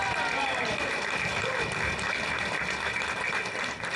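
Crowd applauding: a steady patter of many hands clapping, with faint voices mixed in near the start.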